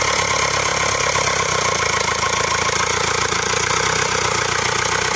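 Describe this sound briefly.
1950s Nuffield Universal 4 tractor's four-cylinder diesel engine running, loud and close from the driver's seat beside the exhaust stack.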